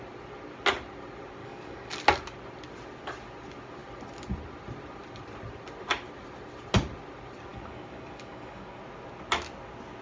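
Scattered clicks and knocks of tools and packets being handled on a wooden workbench, including a couple of deeper thuds, over a faint steady hum.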